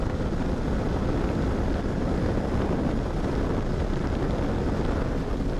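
Wind buffeting the microphone over the steady rush of a Yamaha MT-15 motorcycle cruising at highway speed. It is a loud, even, low noise in which no distinct engine note stands out.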